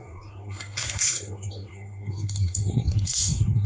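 Steamed mud crab claw being cracked apart by hand and snipped with kitchen scissors: a few sharp shell clicks, the loudest about three seconds in, over low handling rustle.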